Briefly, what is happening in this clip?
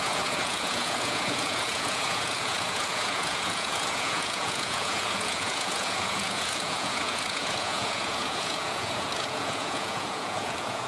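H0-scale model freight train carrying lorries on low-floor wagons, rolling past on model track.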